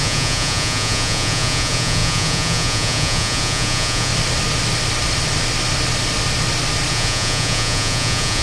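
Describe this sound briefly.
Steady background hiss with a low hum and a couple of faint, thin whines. It is unchanging room noise picked up by the recording microphone, with no distinct events.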